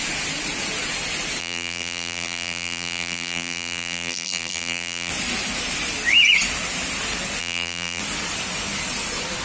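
Small caged parrots, cockatiels and budgerigars, giving a few short, sharp calls over a steady high hiss. There is a small cluster of calls about four seconds in, and the loudest call comes about six seconds in.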